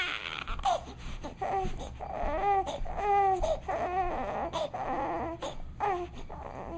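Young baby crying: a loud wail that breaks off at the start, then a string of short, fretful cries and whimpers, one every half second to a second, which the mother takes for hunger.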